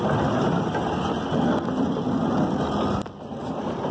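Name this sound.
baler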